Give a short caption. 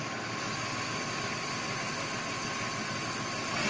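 1994 Chevy S10's 4.3-litre V6 idling steadily.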